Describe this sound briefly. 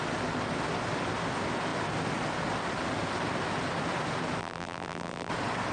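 Steady rushing background noise with no speech.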